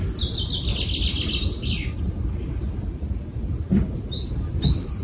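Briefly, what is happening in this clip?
Songbirds singing.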